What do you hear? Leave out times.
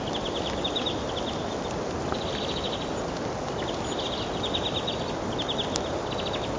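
Outdoor nature ambience.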